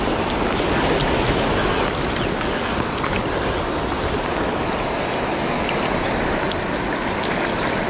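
Steady rushing water noise of a running creek and falling rain, with three short, brighter hisses about one and a half to three and a half seconds in.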